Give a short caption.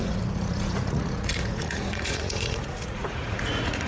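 Busy street ambience.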